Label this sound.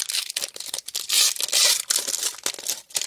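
foil wrapper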